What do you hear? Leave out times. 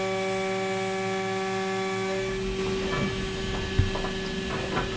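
DNM 5700L CNC mill's end mill roughing a metal fixture block: a steady, pitched cutting whine under the chip noise.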